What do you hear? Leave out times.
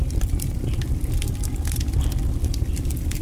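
Open fire in a clay stove crackling, with irregular sharp pops over a steady low rumble.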